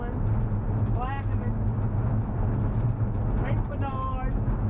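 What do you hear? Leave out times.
Steady low drone of a full-size van's engine and tyres heard from inside the cab while it cruises at highway speed, with a man's voice speaking in short bursts over it.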